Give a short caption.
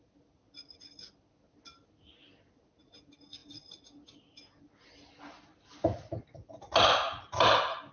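Knife cutting ginger on a wooden chopping board.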